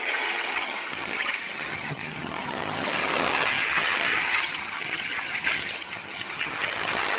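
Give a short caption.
Small waves washing onto a sandy beach.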